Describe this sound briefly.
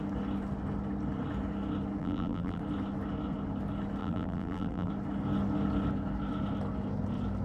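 Vintage Hoover 0307 washing machine running: the pulsator's electric motor gives a steady hum while it churns the soapy water in the tub.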